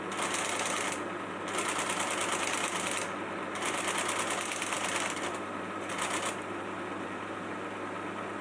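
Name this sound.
vintage computer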